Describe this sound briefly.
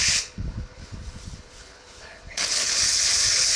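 MIG welder arc crackling and hissing.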